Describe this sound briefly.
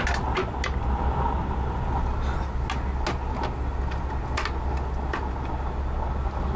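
Inside a moving SJ InterCity passenger coach.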